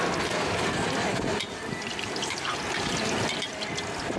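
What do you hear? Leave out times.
Beaten egg with pork deep-frying in hot oil in a steel wok, sizzling steadily, with sharp clicks and scrapes of a metal ladle against the wok.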